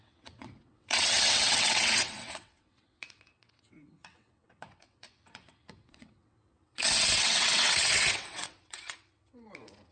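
A Snap-on CT761 cordless 3/8-inch impact wrench with a 19 mm socket hammers on UTV lug nuts torqued to 120 ft-lb. There are two bursts, each about a second and a half long, one about half a second in and one about six and a half seconds in, and each works a nut loose. Light clicks of the socket on the nuts come between them.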